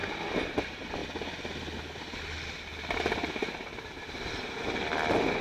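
Sikorsky UH-60 Black Hawk helicopter flying low in banking turns: steady rotor and twin-turbine noise with a rapid rhythmic blade thump that swells about three seconds in and again near the end.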